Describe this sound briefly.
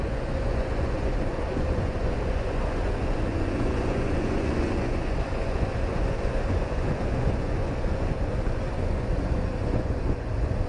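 BMW R 1200 GS motorcycle riding at road speed: the steady drone of its flat-twin engine under heavy wind rush on the microphone. The engine's note stands out more clearly at times.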